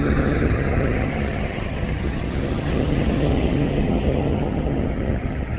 Sound of the waves, Binaural recordings, Zoom H4n+Rode NT4 + Soundman OKM II